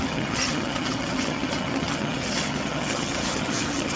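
A vehicle engine idling steadily, with a few faint clicks.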